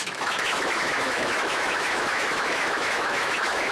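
Audience applauding. It starts abruptly just after the start and keeps up at a steady, loud level.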